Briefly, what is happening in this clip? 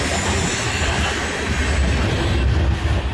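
Covered hopper cars of a freight train rolling past.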